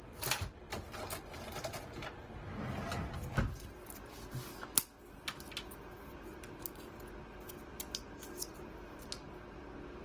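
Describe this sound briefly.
Bathroom vanity cabinet pulled open and things inside handled.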